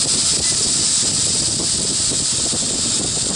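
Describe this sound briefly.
L6036 quadcopter's electric motors and propellers running steadily as it hovers, a high whine of several held tones over a hiss.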